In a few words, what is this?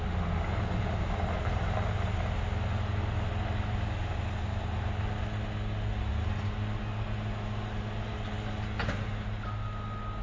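backup alarm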